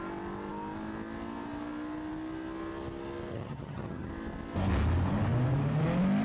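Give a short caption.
Honda B-series four-cylinder engine under full-throttle acceleration, its pitch climbing through the gears and dropping at each shift.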